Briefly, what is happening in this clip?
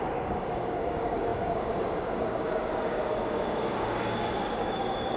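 New York subway R160B train with Siemens propulsion arriving at the station.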